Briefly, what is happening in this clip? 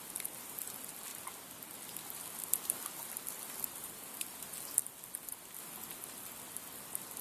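Nodya log fire, two long logs laid lengthwise one on the other burning along their length, crackling with frequent sharp pops over a steady soft hiss.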